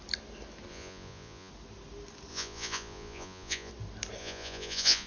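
Biting into and chewing a juicy red grapefruit wedge close to the microphone: a run of short wet clicks and smacks that starts about one and a half seconds in and grows thicker near the end.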